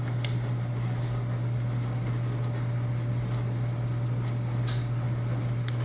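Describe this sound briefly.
A steady low hum, unchanging throughout, with a few faint scattered clicks.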